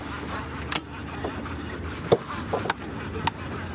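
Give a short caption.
A few sharp clicks and knocks from a heavy rod and reel being pumped and cranked against a hooked white sturgeon.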